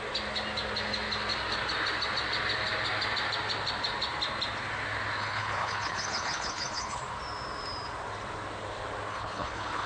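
Train noise heard at a distance, a rushing that swells over a few seconds and then eases, under a steady low hum. Over it a bird chirps rapidly and evenly, about five high chirps a second for some four seconds, then gives a quicker trill and a short whistle.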